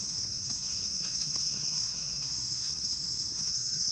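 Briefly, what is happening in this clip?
A steady, high-pitched insect chorus drones on without a break, with a few faint ticks and rustles over it.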